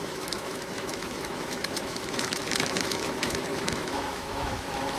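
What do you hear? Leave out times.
Bicycle rolling along a paved path, heard from a handlebar-mounted camera.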